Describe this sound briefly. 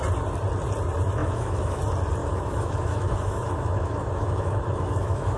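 Tomato risotto simmering in a frying pan on a gas hob and stirred with a wooden spoon, over a steady low rumble.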